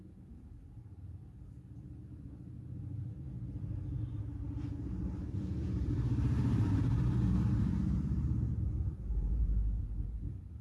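A low background rumble that builds over several seconds, is loudest about two-thirds of the way in, then fades.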